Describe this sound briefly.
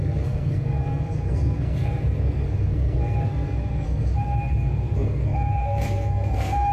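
Inside a moving aerial tramway cabin.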